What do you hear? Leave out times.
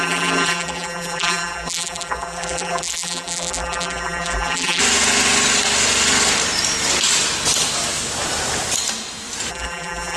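Automatic pattern sewing machine stitching hook-and-loop strips onto leather.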